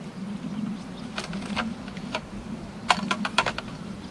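Fishing tackle handled at the seat box: a few quick clicks and taps in two short bunches, the second louder, over a steady low hum.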